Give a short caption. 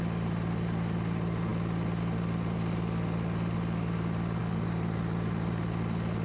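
Farm tractor engine running at a steady working speed while pulling a hay mower through standing grass: a constant, unchanging engine note.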